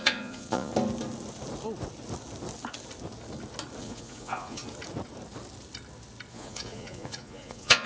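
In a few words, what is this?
spatula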